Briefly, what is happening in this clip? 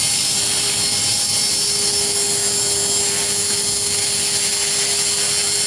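Align T-Rex 450 Pro electric RC helicopter in flight: a steady high-pitched whine from its motor and gears, mixed with the rotor noise, its pitch wavering slightly as it manoeuvres.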